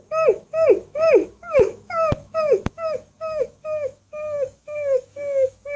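Alaskan malamute puppy howling: about a dozen short yelps, two or three a second, each dropping in pitch, then one long held howl near the end.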